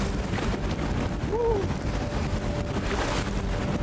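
Strong wind buffeting the microphone over choppy, wind-driven lake water, a steady low rumble throughout. A brief vocal exclamation rises and falls about one and a half seconds in.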